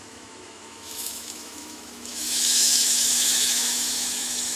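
Hot water poured from a steel pot into a steel bowl of fried elephant foot yam pieces: a steady hiss that starts a little over one and a half seconds in and slowly fades.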